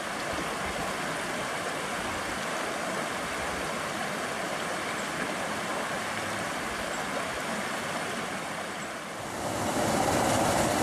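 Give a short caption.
Mountain creek rushing over rocks and fallen logs, a steady rush of water.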